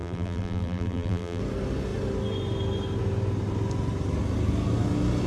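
Motorcycle engine running at low speed, getting gradually louder, with a short horn beep near the end.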